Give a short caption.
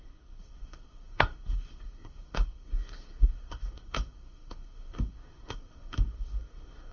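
Panini Classics football cards being flipped through by hand, one card slid off the stack at a time.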